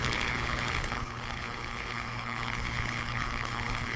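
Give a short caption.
Motor of an RC Cessna 182 model plane running steadily in flight, a continuous low hum, with air rushing over the wing-mounted camera's microphone.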